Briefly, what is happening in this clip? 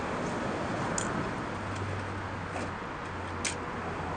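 Jet airliner engines running on the runway, heard at a distance as a steady broad rumble with a faint whine. Gusty storm wind buffets the microphone.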